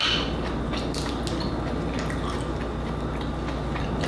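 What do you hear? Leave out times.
Close-up mouth sounds of someone chewing cooked mussels, with small clicks of mussel shells and a fork.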